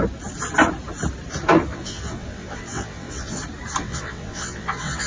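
Felt-tip marker writing on a flip-chart paper pad: a series of short, faint scratching strokes as letters are drawn, a couple of them a little louder.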